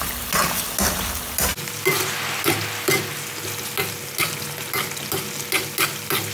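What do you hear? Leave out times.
Metal spoon stirring a chicken curry simmering in coconut milk sauce in a metal pan.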